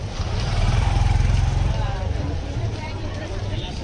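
A low engine rumble that swells in the first half and fades after about two seconds, over the chatter of a crowd.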